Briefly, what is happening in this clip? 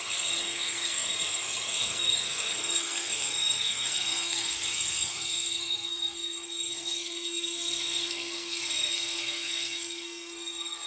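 Harbor Freight Bauer electric leaf blower running steadily with a high whine and a rush of air.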